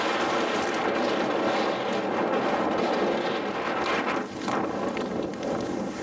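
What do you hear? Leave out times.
Wind gusting across the camera microphone, a steady rushing noise that swells and dips.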